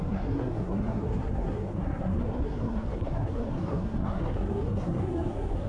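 Steady low rumble of motorboat engines on a river, with churning water and a faint murmur of voices.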